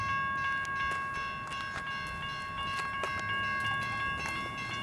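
CN #8005's locomotive horn sounding for the grade crossing, held as one long steady chord, with scattered clicks and knocks over it.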